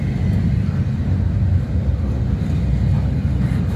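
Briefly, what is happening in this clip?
Double-stack intermodal freight train cars rolling past, a steady low rolling noise of steel wheels on the rails.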